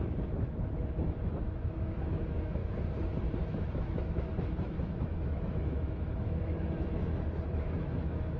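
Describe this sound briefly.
Coal gondolas of a BNSF freight train rolling past at close range: a steady rumble of wheels on rail, with some clickety-clack.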